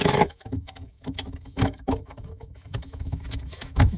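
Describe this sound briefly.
Gloved hands fitting black plastic drain pipe fittings (elbow and trap) together under a kitchen sink: irregular rubbing, scraping and small plastic knocks.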